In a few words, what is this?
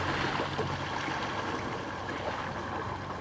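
sea waves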